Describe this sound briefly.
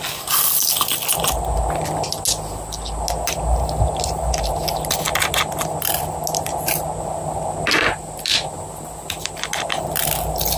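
Hands handling small plastic and glass craft items, among them a small glass vial of sequins being opened and tipped out: a string of light clicks and taps with a few short scraping rustles.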